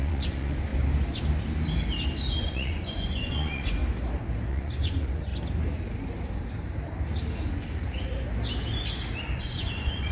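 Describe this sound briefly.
Small songbirds chirping in short, quick, high notes, in two bursts of phrases, over a steady low rumble of outdoor noise.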